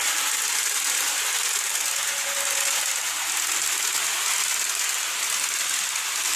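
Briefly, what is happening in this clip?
TOMIX 103-series model electric train running on plastic viaduct track: a steady, high-pitched rattling whir from its motor and wheels on the rails.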